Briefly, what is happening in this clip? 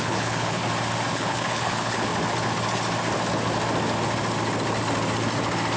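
Tracked rice combine harvester running steadily while cutting a paddy field, its engine and machinery growing gradually louder as it approaches.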